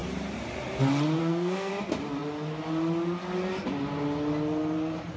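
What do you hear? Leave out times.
Modified Ford Mustang Shelby GT500's supercharged V8 accelerating hard, its revs climbing again and again with abrupt breaks between the climbs.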